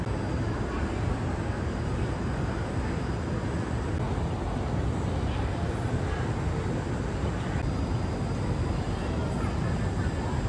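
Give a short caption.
Indoor shopping mall ambience: a steady low rumble with faint, indistinct voices of people in the background.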